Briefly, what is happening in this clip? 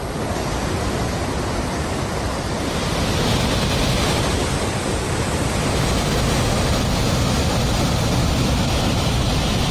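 Steady rush of large volumes of water pouring out of pump delivery pipes into a concrete outfall channel, from pumps run on trial at a lift-irrigation pump house.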